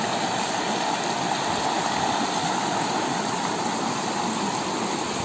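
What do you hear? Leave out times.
Shallow creek water running over rocks, a steady rushing.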